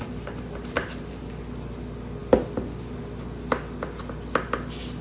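Kitchen knife tip tapping and scraping on a countertop as it cuts through a thin sheet of dough: a few scattered light clicks, the sharpest one just under two and a half seconds in, over a faint steady hum.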